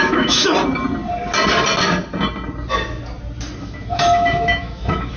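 Cast-iron barbell plates clanking and rattling against the bar and each other, as a series of sharp metallic clinks; one about three and a half seconds in rings briefly.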